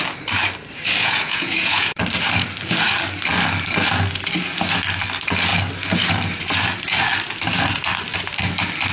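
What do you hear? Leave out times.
Wooden spatula scraping and stirring edible gum crystals (gond) shallow-frying in ghee in a nonstick frying pan, a rapid, irregular rattling scrape over a low hum.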